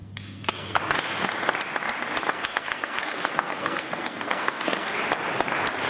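An audience clapping, breaking out about half a second in after a short hush.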